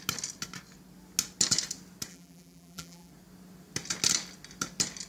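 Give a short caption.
Popcorn kernels popping.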